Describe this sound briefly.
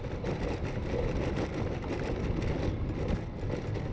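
Vehicle engine running steadily while travelling along a rough road, with a continuous rumble and many small knocks and rattles from the bumpy surface.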